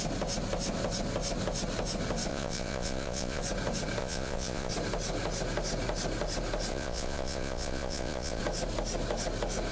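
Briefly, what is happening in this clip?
1969 Hundested two-cylinder, 150 hp two-stroke hot-bulb (semi-diesel) marine engine running steadily while warming up, with an even, rapid knocking beat over a low hum.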